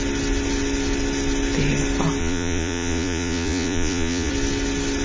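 Steady electrical hum, made of a few constant tones, with one spoken word about two seconds in.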